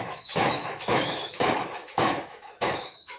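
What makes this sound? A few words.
power hammer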